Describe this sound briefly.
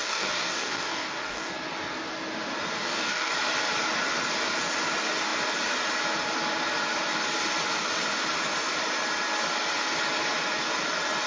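Jet engines of a Lockheed C-5M Super Galaxy running steadily.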